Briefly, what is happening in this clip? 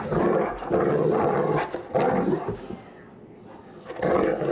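Great Dane growling in rough play: loud repeated growls of varying length.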